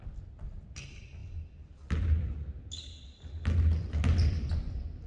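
A basketball bouncing hard on a wooden gym floor in several dribbles, with short high sneaker squeaks on the hardwood as the players cut and stop.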